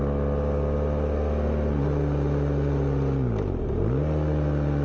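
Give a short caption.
Sport bike engine running under way, its revs drifting gently up and down.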